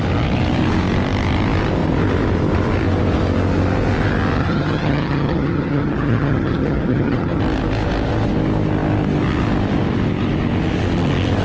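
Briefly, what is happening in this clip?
Quad engine running at highway speed, its note rising and falling with the throttle, mixed with the engines of other dirt bikes and quads riding alongside and steady wind rush.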